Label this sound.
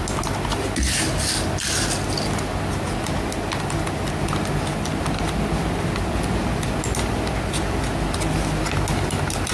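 mouse handling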